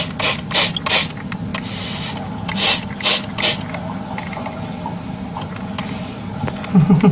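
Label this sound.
spray bottle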